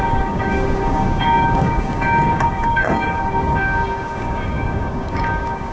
Lithuania, Utena, sirens and bells
testing of warning system and church bells sounding at the same time
25 April, 11:59